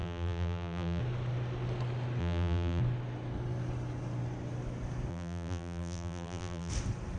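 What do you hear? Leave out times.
Wind rumble on the microphone with scattered handling knocks.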